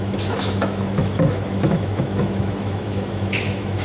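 Scattered light clicks and taps of kitchen handling over a steady low hum, with a short rush of noise near the end.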